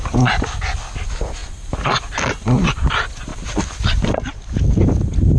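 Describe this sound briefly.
Two West Highland White Terriers scuffling over a basketball.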